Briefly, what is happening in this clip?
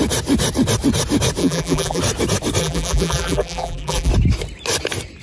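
A hand pruning saw cutting through the woody taproot of a chòi mòi (Antidesma) stump.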